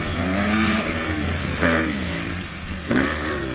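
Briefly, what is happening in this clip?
250-class motocross bike engine racing, its pitch climbing and dropping over and over as the throttle is opened and shut and gears are changed around the track, heard from the rider's helmet.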